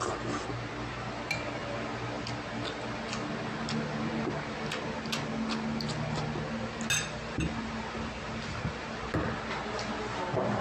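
Metal spoon clinking and tapping against a ceramic bowl of rice in a series of sharp, irregular ticks, the loudest about seven and about nine seconds in, over a steady low hum.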